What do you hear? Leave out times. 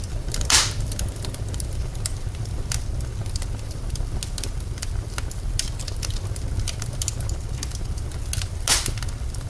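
Wood fire crackling: a few sharp, isolated pops and cracks.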